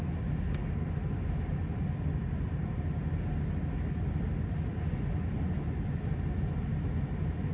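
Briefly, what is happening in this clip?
Steady road noise inside a moving car's cabin.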